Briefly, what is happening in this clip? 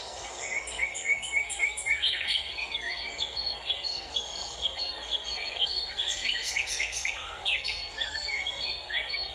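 Small songbirds chirping and calling: many short, sharp chirps and quick trills coming in busy clusters, over a steady faint background hum.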